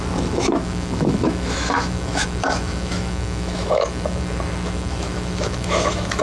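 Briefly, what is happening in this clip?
A small wooden box being handled: set down, its lid lifted off and laid aside, and things inside moved about, giving a scatter of light knocks and taps with some rustling, over a steady low hum.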